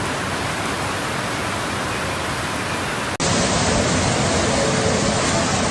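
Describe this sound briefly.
Floodwater rushing and cascading, a steady, dense rush of water.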